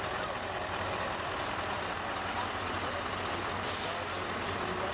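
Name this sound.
truck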